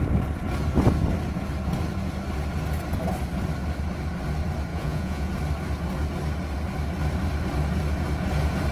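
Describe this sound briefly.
Diesel engine of a PTS tracked amphibious transporter running steadily at low speed as the vehicle creeps along the trailer.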